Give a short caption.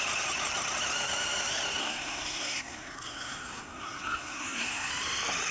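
Electric radio-controlled buggy's motor whining, its pitch rising and falling as the throttle is worked, over a steady hiss.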